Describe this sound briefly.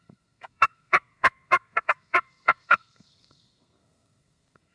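Hen turkey yelping blown on a mouth diaphragm call.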